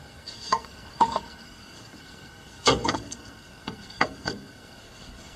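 Cast-iron exhaust manifold clinking and knocking against the engine block and its studs as it is worked into place by hand on a Willys F134 F-head engine: about six sharp metal clinks, the loudest about three seconds in.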